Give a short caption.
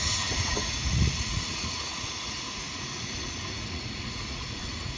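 ETR 700 Frecciarossa high-speed electric train moving slowly along a station platform.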